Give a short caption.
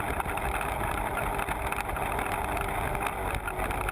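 Sea-Doo personal watercraft running at steady speed: a constant engine drone mixed with the rush of water and spray.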